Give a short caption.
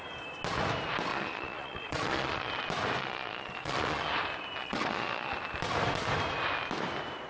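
Starmine fireworks barrage.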